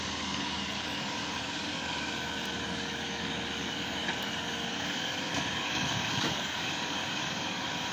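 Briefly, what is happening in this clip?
Diesel engine of a JCB 3C backhoe loader running steadily while it digs.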